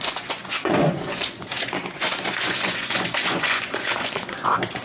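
Hard plastic toy capsule, a cheese-wheel blind pack, being handled and worked open by hand. It gives irregular crinkling, ticking and scraping of plastic, with one louder rasp about a second in.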